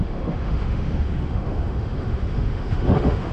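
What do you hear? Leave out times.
Safari vehicle driving: steady engine and road rumble, with a few louder knocks as it goes.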